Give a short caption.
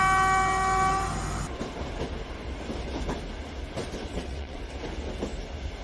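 Model train tank wagons rolling along plastic track with a steady rumble and clatter.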